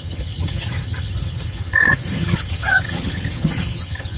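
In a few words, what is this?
hammer and chisel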